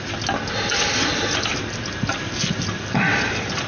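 Mackerel pieces sizzling on a hot metal pan in a toaster oven, a steady hiss with faint crackles. Chopsticks click lightly against the pan now and then as the fish is turned.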